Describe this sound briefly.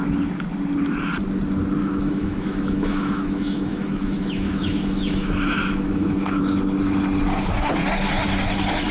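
Steady high insect drone over a low steady hum.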